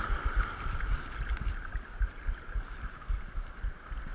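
Wind buffeting a head-mounted camera's microphone in irregular low thuds, over the steady hiss of waves washing across a shallow reef.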